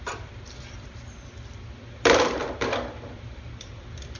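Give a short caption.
Small clicks and knocks of hand tools, a bolt and the spacer while unbolting a walk-behind lawnmower's gas tank.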